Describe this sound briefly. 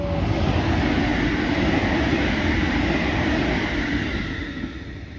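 A JR electric commuter train passing close by at speed.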